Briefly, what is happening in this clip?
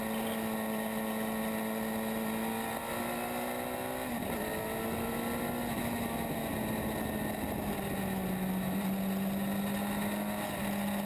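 Suzuki GSX-R750 inline-four engine running hard on track, heard from on board.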